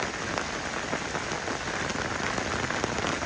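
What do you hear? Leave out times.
Torrential downpour: heavy rain pelting steadily onto the ground and surroundings.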